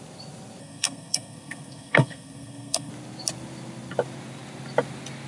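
About seven short, sharp clicks from a computer mouse and keyboard, spread over roughly four seconds, the third one loudest. Between the clicks it is near silent.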